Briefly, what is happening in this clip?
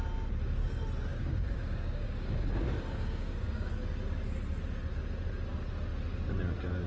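Mercedes-Benz CLK350 cabriolet's electro-hydraulic fabric roof folding back.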